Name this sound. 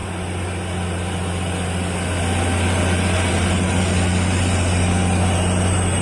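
truck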